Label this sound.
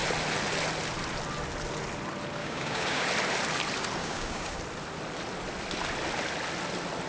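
wind and water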